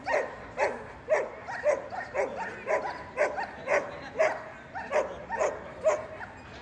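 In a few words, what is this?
dog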